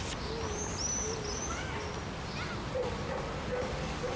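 Birds calling: short arching high chirps about once a second, with a lower arching call repeating alongside, over a faint steady background.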